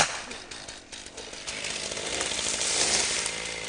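A chainsaw running and cutting through a tree trunk, growing louder towards the middle, with a sharp knock just after the start.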